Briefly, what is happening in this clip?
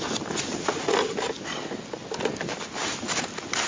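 Ice-fishing gear being handled at a hole in the ice: scattered light clicks and knocks as a tackle box is sat on and a skimmer and short ice rod are worked at the hole.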